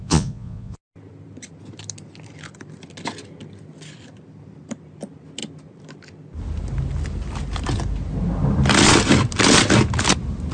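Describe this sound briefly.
Hands squeezing, stretching and pressing slime in a bowl: sticky pops and crackles.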